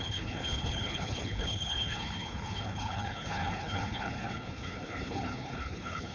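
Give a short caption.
Long freight train of covered hopper wagons rolling past, its wheels clicking over the rail joints under a steady rumble.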